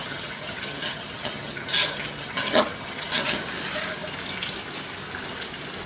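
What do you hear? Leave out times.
Liquid egg mix being stirred in a bowl: soft sloshing with a few light clinks of the utensil against the bowl.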